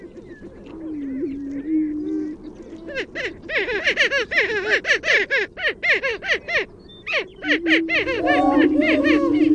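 Greater prairie-chickens calling on a lek. A low, steady booming is overlaid by a chorus of quick, rising-and-falling cackles and whoops, which grows much denser from about two and a half seconds in. The booming returns strongly near the end.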